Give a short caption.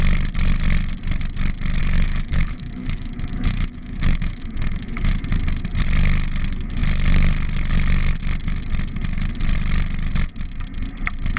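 Steady wind rumble and vibration noise on the microphone of a bicycle-mounted camera during a ride, mixed with cars passing on the road alongside.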